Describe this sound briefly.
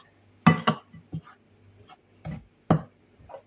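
Metal spoon knocking and clinking against a glass mixing bowl while stirring an egg into flour.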